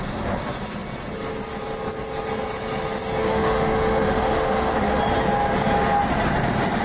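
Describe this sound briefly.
Norfolk Southern diesel freight locomotive's horn blowing a chord in long blasts.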